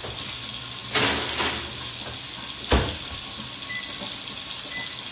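Kitchen oven being loaded: clatter as the cookie tray goes in, then a single sharp thud about two and a half seconds in as the oven door shuts. Faint short high beeps follow near the end as the timer is set, over a steady background hiss.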